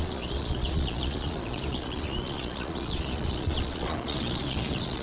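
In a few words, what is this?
songbirds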